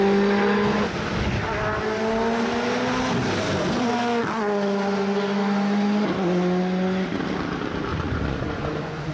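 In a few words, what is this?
race car engine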